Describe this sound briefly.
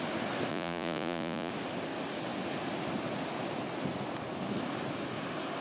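Sea water washing against a rocky shoreline: a steady rushing that swells and eases slowly.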